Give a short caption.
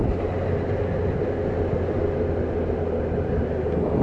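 Motorcycle engine running at a steady cruise along a rough, bumpy lane.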